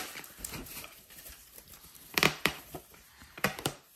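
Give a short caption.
Pembroke Welsh corgi playing with a balloon: a series of irregular sudden thumps and scuffs.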